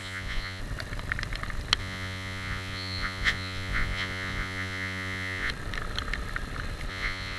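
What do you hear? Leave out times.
Motorcycle riding on a wet road in the rain: a steady low rumble of engine and tyres, with many small sharp ticks of raindrops striking the camera.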